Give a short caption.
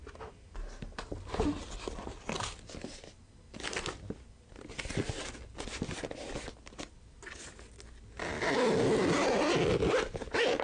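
Headphone packaging being opened and handled: scattered clicks, scrapes and rustles.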